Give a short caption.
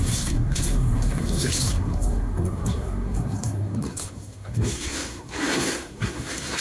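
A thin stream of purple Ajax liquid cleaner poured from a bottle, splashing onto wet kitchen sponges in a plastic tub.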